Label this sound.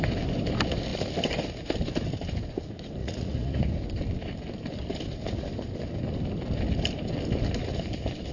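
mountain bike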